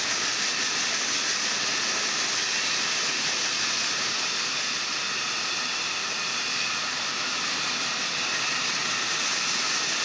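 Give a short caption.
Empty Union Pacific hopper cars rolling past: the loud, steady noise of steel wheels on rail, holding even throughout.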